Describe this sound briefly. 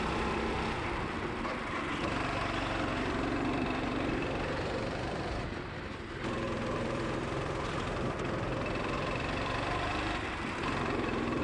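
Go-kart engine running at speed, heard from onboard, its pitch rising and falling through the lap.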